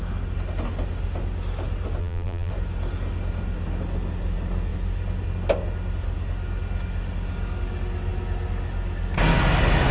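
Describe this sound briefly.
Heavy wrecker's diesel engine running steadily during winching.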